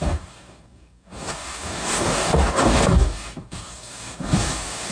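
Cardboard packing box being handled, with scrapes and thumps and two loud knocks near the middle; the sound cuts out completely for a moment about a second in.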